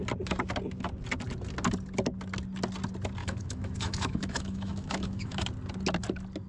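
Fish being unhooked and dropped into a plastic cooler on a boat: irregular knocks and clicks throughout, over a steady low hum.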